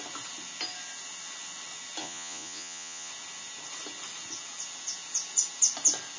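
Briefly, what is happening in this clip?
Steel ladle scraping and clinking against a stainless steel pot as sugar syrup boils for zarda, over a steady hiss.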